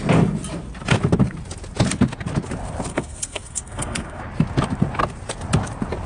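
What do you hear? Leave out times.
Hands working on wiring and a braided wire loom in a car's engine bay: irregular clicks, taps and knocks with rustling between them.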